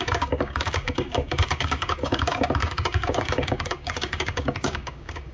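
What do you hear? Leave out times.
Fast typing on an Anne Pro 2 60% mechanical keyboard with stock, unlubed Durock T1 "Smokey" tactile switches and SA-profile keycaps: a dense run of keystrokes.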